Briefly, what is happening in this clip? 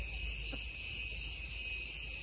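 Steady high-pitched insect chorus of several overlapping shrill tones, one of them pulsing, over a faint low rumble.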